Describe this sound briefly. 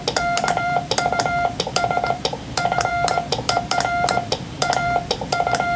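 Morse code sent with a BaMaKey TP-III miniature iambic paddle: a mid-pitched sidetone beeps out dots and dashes in groups with short pauses between them. The paddle levers click as they are worked.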